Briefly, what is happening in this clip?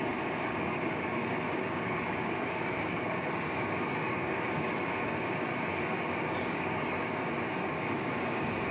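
LPG gas torch burning steadily with a loud, even rushing noise, its flame heating a small steel crucible to melt scrap aluminium for casting a piston.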